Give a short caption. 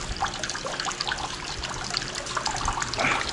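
Hot-spring water trickling and pouring into a wooden foot-bath tub, a steady free-flowing stream.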